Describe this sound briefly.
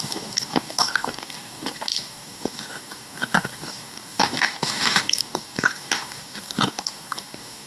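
Close-miked biting and chewing of a hard, chalky grey block.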